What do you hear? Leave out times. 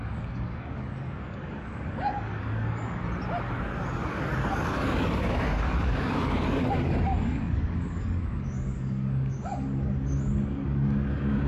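Suburban street traffic.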